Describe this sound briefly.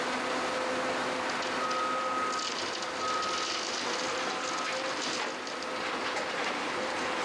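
Cat 390F large crawler excavator working.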